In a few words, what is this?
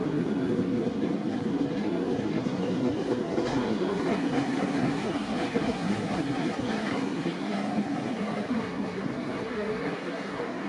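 freight train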